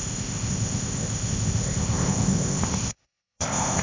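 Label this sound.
insects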